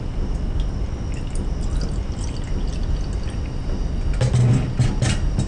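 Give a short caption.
Coffee poured from a stainless electric percolator into a glass, a thin splashing trickle.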